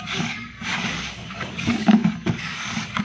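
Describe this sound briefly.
Plastic lid being pressed and worked down onto a plastic drum to seal it tight: plastic rubbing and creaking.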